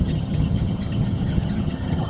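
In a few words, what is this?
cat eating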